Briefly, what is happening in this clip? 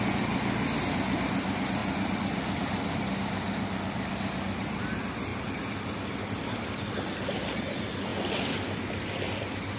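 A Toyota Hilux pickup drives through floodwater past the listener.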